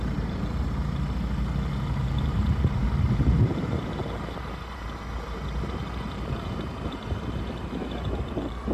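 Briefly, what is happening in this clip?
Car engine and road noise, a loud steady low rumble while driving.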